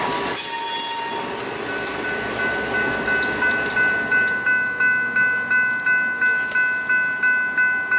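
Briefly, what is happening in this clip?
Diesel locomotive and covered hopper cars rolling over a grade crossing, the wheels rumbling on the rails and squealing.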